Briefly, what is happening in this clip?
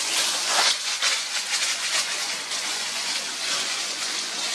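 Dry fallen leaves rustling and crackling under monkeys running and scuffling across the leaf litter.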